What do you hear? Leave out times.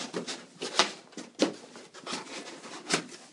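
Corrugated cardboard being handled and folded.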